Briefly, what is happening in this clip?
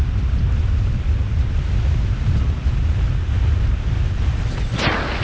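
Wind noise from the airflow of a paraglider flight rushing and buffeting over the microphone, loud and gusty.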